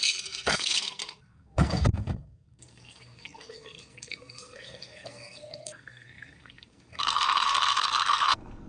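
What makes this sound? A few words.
glass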